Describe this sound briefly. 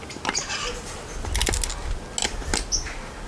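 Ratchet and socket clicking in short irregular bursts as the concentric slave cylinder's mounting bolts are run down and drawn onto its seal, with light metal tool knocks between.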